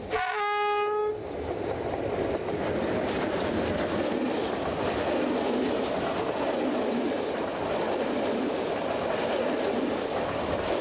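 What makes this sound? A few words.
freight train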